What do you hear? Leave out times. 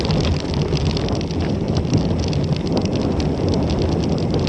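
Mountain bike tyres rolling over a loose gravel and dirt trail, with a constant rush of wind on the camera microphone and frequent small rattles and knocks from the bike as it picks up speed downhill.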